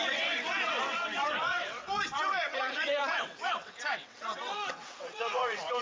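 Several men's voices calling and talking over one another, footballers' shouts and chatter on the pitch.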